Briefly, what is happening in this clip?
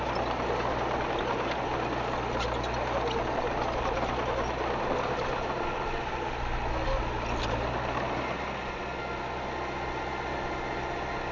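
Diesel engine of heavy earthmoving machinery working steadily.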